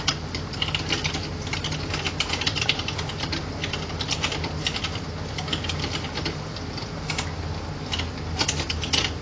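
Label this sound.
computer keyboard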